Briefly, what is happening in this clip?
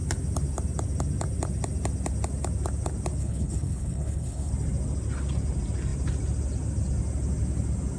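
Low rumble of wind on the microphone.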